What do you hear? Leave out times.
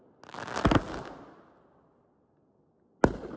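Full Blown 500-gram consumer fireworks cake firing.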